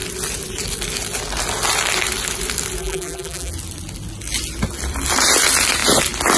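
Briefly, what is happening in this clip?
Crunchy slime full of small blue plastic beads being stretched, squeezed and pressed by hand, crackling and crunching.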